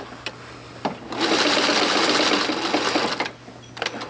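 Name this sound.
sewing machine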